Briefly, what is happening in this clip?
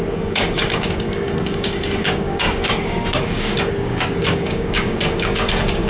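Elevator car-panel push buttons clicking as they are pressed, a dozen or so irregular clicks, over a steady hum in the small elevator cab.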